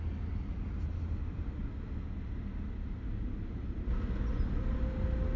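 Steady low rumble inside the cabin of a 2016 BMW Z4 sDrive35i, its straight-six engine idling in park; a faint steady hum joins near the end.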